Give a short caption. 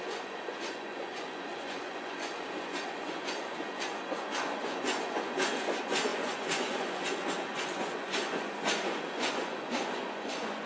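Freight train of tank cars and open gondolas rolling past: a steady rumble of steel wheels on rail.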